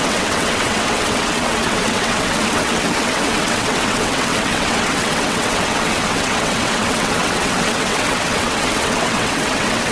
Streamlet (strong)
At the National Park of Germany. Normalized +6db.
water, strong-streamlet, water-flow, streamlet